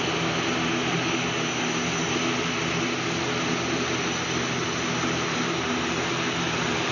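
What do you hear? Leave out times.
ATR 72's twin turboprop engines running as the airliner taxis: a steady, loud propeller drone with a high turbine whine over it. The whine drops slightly in pitch past the two-thirds mark.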